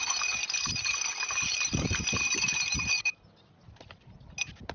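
A long chain of small water-filled glasses toppling like dominoes: a rapid, continuous clinking and clattering of glass on glass with a ringing note, which stops abruptly about three seconds in. A few scattered clicks follow.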